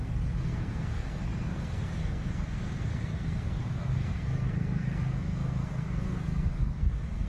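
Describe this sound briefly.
Wind buffeting the microphone under a gathering storm.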